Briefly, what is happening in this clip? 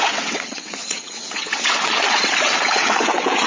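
Cloth rubbing and brushing directly against a phone's microphone.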